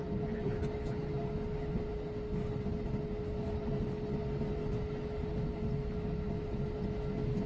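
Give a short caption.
Cabin noise inside a Finnair Airbus jet taxiing on the ground: a steady rumble under a constant whine from the engines at idle thrust.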